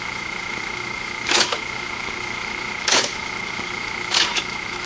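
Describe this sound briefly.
Typewriter keys struck slowly, one at a time.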